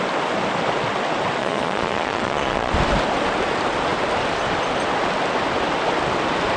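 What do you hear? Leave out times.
Mountain stream rushing over rocks in a gorge, a steady, even rush of water.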